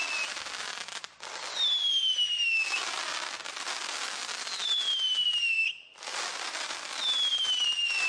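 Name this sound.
fireworks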